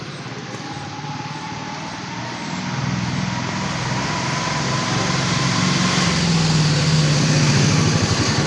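A passing motor vehicle, its engine sound growing steadily louder and loudest about seven and a half seconds in, with a faint whine that climbs slightly in pitch.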